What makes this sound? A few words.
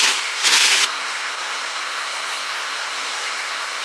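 ground sheet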